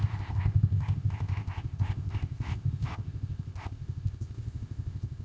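Small engine idling with a steady, rhythmic putter, with a few light clanks over it during the first few seconds.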